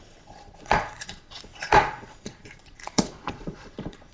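Children biting and chewing crisp raw green vegetables close to the microphone: a few sharp crunches with smaller crackles between, the loudest about two seconds in.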